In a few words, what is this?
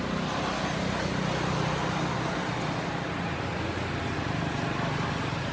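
vehicle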